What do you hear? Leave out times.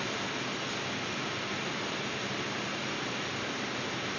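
Cotton spinning-mill machinery running: a loud, steady din of dense hiss with a low hum and a few thin high whines.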